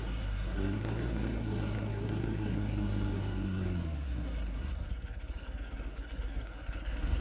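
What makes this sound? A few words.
motorcycle engine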